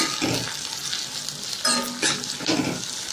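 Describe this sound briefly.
Sliced onions sizzling in oil in a metal kadai while a metal ladle stirs them, scraping and clinking against the pan at irregular intervals, as the onions are sautéed until soft.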